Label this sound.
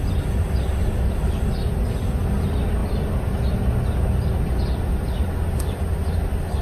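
outdoor ambience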